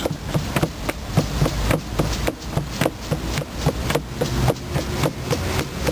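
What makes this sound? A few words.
drum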